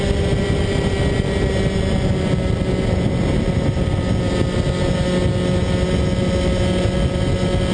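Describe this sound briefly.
Rotax DD2 racing kart's 125cc two-stroke engine at high revs, heard onboard at full race pace. Its pitch rises and falls slowly through the corners.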